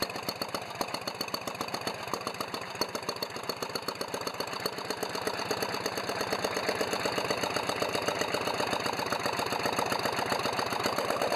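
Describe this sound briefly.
Mazda CT's air-cooled 1147 cc V-twin engine running on a stand through short stub exhaust pipes, with a rapid, even firing beat.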